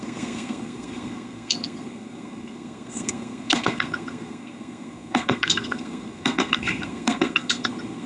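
Computer mouse clicking: about four sharp clicks, each with a few lighter ticks trailing after it, as faces of a 3D model are selected one by one. A faint steady low hum lies underneath.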